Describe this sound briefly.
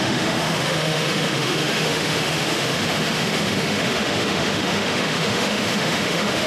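Sheet-fed offset printing press running at speed, a steady, dense mechanical whir and clatter of sheets feeding through.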